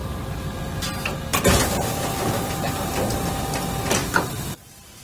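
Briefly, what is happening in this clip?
Doosan VC400 vertical machining center running through its automatic tool change cycle.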